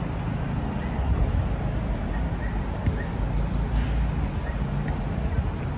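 Steady outdoor ambience at an empty open-air station: a low rumble, a thin continuous high trill, faint chirps and a couple of small clicks, with no train sound standing out.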